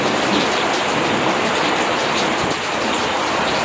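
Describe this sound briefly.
Steady rain falling in a thunderstorm.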